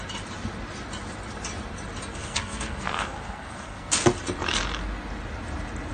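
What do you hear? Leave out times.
Green-cheeked conure nibbling a chunk of apple: faint, scattered small clicks and crunches of its beak biting into the fruit.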